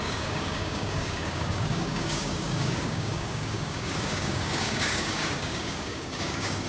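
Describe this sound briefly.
Busy parking-lot ambience: a steady wash of traffic noise with scattered rattles from shopping cart wheels rolling over asphalt, and a murmur of voices.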